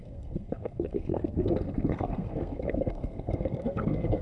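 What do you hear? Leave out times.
Scuba diver breathing through a regulator underwater.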